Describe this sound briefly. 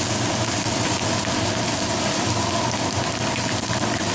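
Corn frying in butter in a cast-iron skillet, sizzling steadily with scattered small pops as it is stirred; the flour stirred into it is cooking off.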